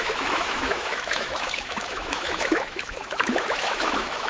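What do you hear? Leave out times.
Water running and gurgling, an irregular splashing trickle that rises and falls in level.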